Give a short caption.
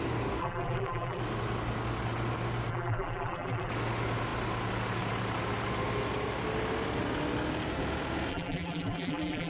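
Tractor engine running steadily, with a low even hum.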